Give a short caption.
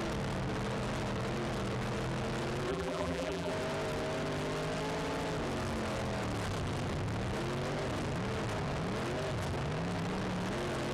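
Dirt-track modified race car's V8 engine heard from inside the car at race speed, constantly very loud.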